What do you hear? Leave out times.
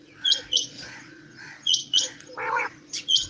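Caged quails calling.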